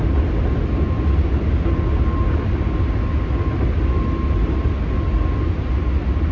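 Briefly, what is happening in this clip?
Keikyu 600 series electric train with Toyo GTO-VVVF drive running at speed, heard from inside the car: a steady rumble of wheels on rail with a thin whine holding one pitch throughout.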